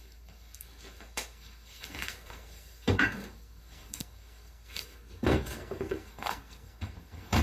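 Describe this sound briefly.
Kitchen handling noise: scattered light knocks and clatters of utensils and dishes.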